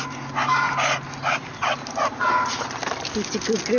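A dog barking repeatedly in rapid short barks, about three a second.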